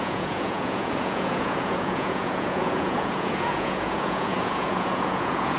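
Steady city street traffic: cars passing on a wet road, a continuous wash of tyre and engine noise. A faint steady tone joins it about three and a half seconds in.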